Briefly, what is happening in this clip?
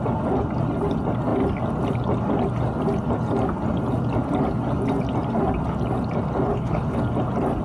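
GE dishwasher running mid-cycle: water splashing steadily inside the tub.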